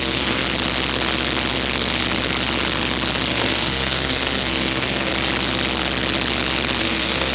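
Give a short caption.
Cessna 150M's four-cylinder Continental O-200 engine and propeller running steadily, heard from inside the cabin with a rush of air.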